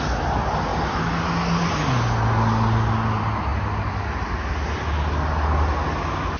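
Street traffic noise: a motor vehicle passing close with engine and tyre noise, its low engine note dropping in steps. It cuts off abruptly near the end.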